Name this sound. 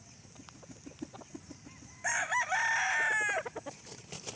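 rooster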